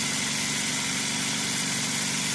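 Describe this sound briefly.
Electric sewing machine running at a steady speed as it stitches a patch onto fabric.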